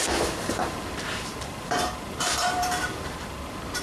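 A shot-up tin can, nearly cut in two, being picked up and handled: several light metallic clinks and clatters over the first three seconds, one with a brief ringing tone.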